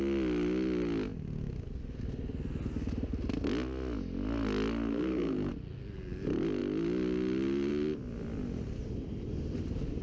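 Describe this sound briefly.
Motocross dirt bike engine heard close from an on-board camera, its revs climbing and falling again and again, with brief drops where the throttle is shut off.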